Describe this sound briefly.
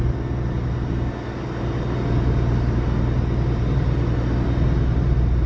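Ro-Ro passenger ferry's diesel engines running with a steady low rumble as the ship pulls away from the quay.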